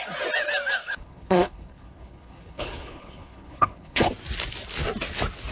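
A dog's odd, wavering vocal sound that cuts off about half a second in, followed by a short falling squeal and, later, a run of knocks and rattles.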